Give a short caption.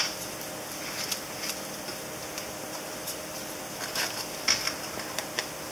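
Handmade paper gift box with dangling metal charms being folded shut and slid into its lid by hand: soft rustles of card with scattered light clicks and taps.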